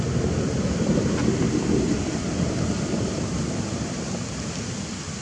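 Wind buffeting the microphone: a steady low rumbling noise, a little stronger in the first half.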